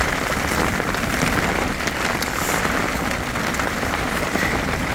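Rain falling steadily on a tent's fabric, heard from inside the tent as an even patter with scattered light drop ticks.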